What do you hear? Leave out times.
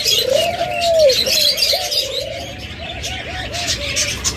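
Doves cooing.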